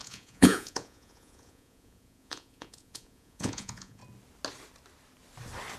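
Playing cards and game pieces handled on a tabletop: scattered taps and knocks, the loudest about half a second in, and a brief soft rustle near the end.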